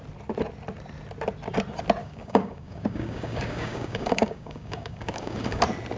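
Irregular plastic clicks and taps as the filter cover of a Lincoln Electric Viking 3250D PAPR blower is handled and pressed into place over the HEPA filter.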